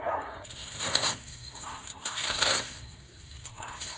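A garden rake scraping through loose potting-mix soil in a few noisy strokes, raking scattered fertilizer in and levelling the bed.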